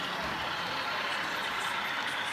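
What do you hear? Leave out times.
Diesel engine sound of a model Class 47 locomotive, played by its DCC sound decoder through a double iPhone speaker as the loco runs: a steady engine drone with little bass.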